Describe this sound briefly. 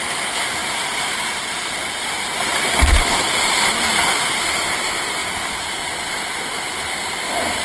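Whitewater rapids rushing steadily around a kayak as it runs a steep, flooded mountain river, with occasional paddle splashes. A single sharp thump.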